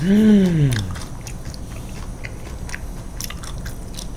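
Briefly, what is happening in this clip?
Close-up chewing and crunching of blue corn tortilla chips topped with queso, many small crisp crunches throughout.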